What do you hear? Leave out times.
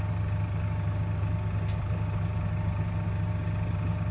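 A small utility vehicle's engine running steadily while under way, a low even drone heard from its cargo bed.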